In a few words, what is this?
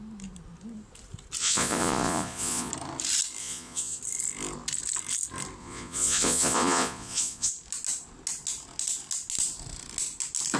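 spinning top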